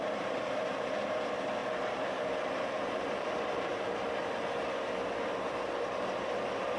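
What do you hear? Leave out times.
Aronson HD-100 welding positioner's electric tilt drive, motor and reduction gearing, running steadily with a constant whine as the 48-inch table tilts under pendant control.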